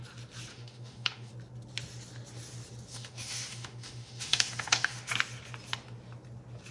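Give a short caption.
A sheet of paper being folded by hand: fingers rub and press along the creases in many short crinkling strokes.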